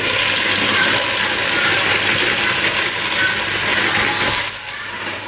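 Frying pan of porcini mushrooms in hot oil sizzling loudly once the lid is lifted and frozen peas are poured in; the sizzle drops about four and a half seconds in, and a single knock follows near the end.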